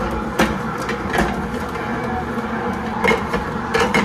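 Vertical slow juicer running, its auger crushing apple pieces pushed down the chute: steady motor noise broken by a few sharp cracks as the apple breaks up, the loudest about three seconds in.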